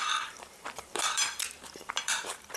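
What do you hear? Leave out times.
Metal spoon and fork scraping and clinking against a plate in quick, irregular strokes, gathering up chatpate.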